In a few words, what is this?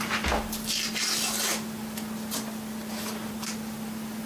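handling noise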